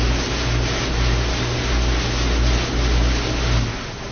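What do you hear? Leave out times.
Auto-Chlor D2 commercial dish machine running a wash cycle: water spraying with a steady low motor hum.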